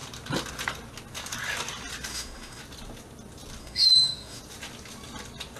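Small clicks and rustling from hands working at a kitchen counter, with one short, sharp, high squeak a little over three and a half seconds in that is the loudest sound.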